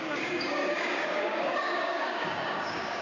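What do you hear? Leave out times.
A futsal ball being kicked and bouncing on a hard indoor court, a few dull thuds, under shouting voices, all echoing in a large sports hall.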